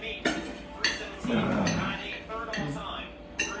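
Cutlery and dishes clinking at a dinner table as people eat, with about three separate sharp clinks: near half a second in, about a second in, and shortly before the end.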